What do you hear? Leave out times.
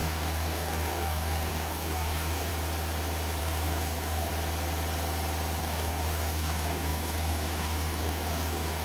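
Timberking 2000 band sawmill running at full throttle, its engine giving a steady drone while the band blade saws through an ash log.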